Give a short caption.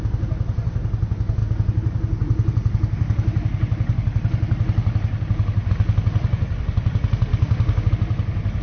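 Vintage tractor engine running steadily, a low, even beat that doesn't change.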